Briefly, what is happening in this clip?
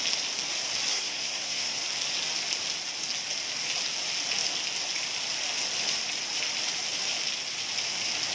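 Heavy rain falling, a dense, steady hiss.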